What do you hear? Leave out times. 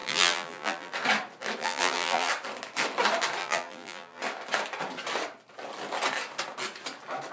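Latex modelling balloons rubbing and squeaking against each other and against hands as they are wrapped, tucked and tied, in an irregular run of squeaks and rustles.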